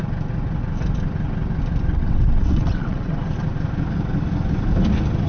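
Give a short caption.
Isuzu KB300's 3.0 turbo-diesel engine and exhaust heard from beneath the pickup while it is driven.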